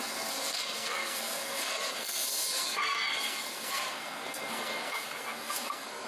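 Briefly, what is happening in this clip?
Industrial straightening machine working a square steel bar: irregular metallic clinks and knocks, some with a brief ring, over a steady hiss of machine noise.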